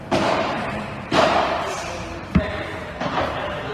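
A padel rally: four sharp hits of the ball off solid padel rackets, court and walls, roughly one a second, each ringing on briefly in a large hall.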